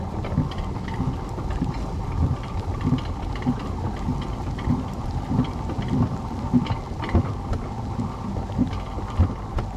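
Alpine coaster sled rumbling along its track, with scattered raindrops tapping on the camera.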